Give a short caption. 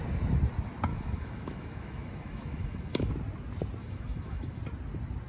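Tennis rackets hitting the ball in a rally.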